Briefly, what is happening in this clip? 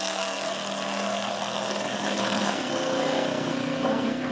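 Two drag-racing cars at full throttle, accelerating hard away down the quarter-mile.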